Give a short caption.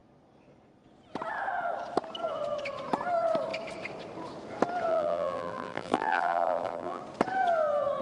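A hushed tennis stadium.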